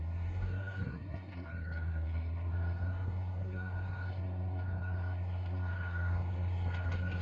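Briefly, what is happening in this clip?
Caterpillar D10T bulldozer's C27 diesel engine running.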